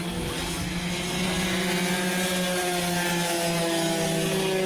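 Small racing motorcycle engines held at high revs, a steady buzzing note that grows louder about one and a half seconds in as the bikes come closer.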